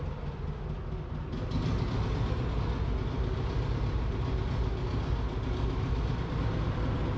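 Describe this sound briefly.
A diesel farm machine engine running steadily with a low, pulsing beat, heard in several stretches that change suddenly in tone and level.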